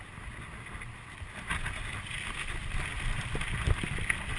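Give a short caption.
Mountain bike ride heard from the bike: wind buffeting the microphone and knobby tyres rolling over pavement and gravel.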